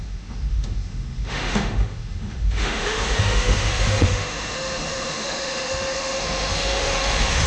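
Electric-converted MTD Yard Machine lawn tractor driving on gravel: its 24-volt winch-motor drive gives a steady whine from about four and a half seconds in, over the hiss of tyres rolling on gravel.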